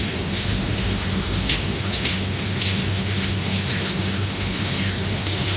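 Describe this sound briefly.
Shower running: a steady hiss of spray splashing in a small shower stall, with a faint low hum underneath.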